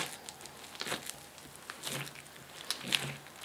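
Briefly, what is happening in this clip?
Berry bagel dough being kneaded by hand on a silicone baking mat.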